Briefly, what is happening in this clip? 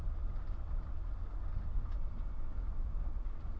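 Bristell light aircraft's carburetted piston engine and propeller running at low power while taxiing, a steady drone heard from inside the cockpit.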